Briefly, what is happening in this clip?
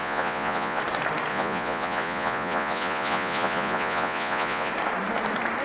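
Audience applause: a dense, steady clapping that continues without a break.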